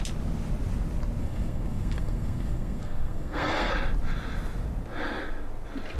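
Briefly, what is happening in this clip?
A man breathing hard in sharp gasps.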